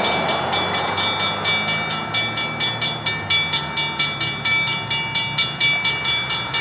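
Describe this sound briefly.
Railroad grade-crossing warning bells ringing in fast, even strokes as the crossing gates come down, over a low steady rumble.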